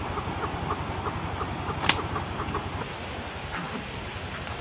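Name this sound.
francolin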